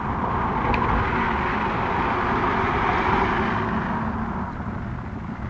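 A vehicle passing on the street below: its road noise swells over a few seconds, peaks, then fades away about four and a half seconds in, over a low background rumble.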